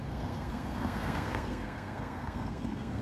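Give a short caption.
Road traffic on a busy city street: double-decker buses and cars running and passing, a steady low rumble with passing swells.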